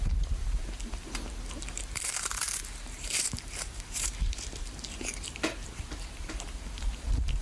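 Kitten gnawing and chewing on a small fish held in its paws: irregular crunching bites, over a steady low rumble.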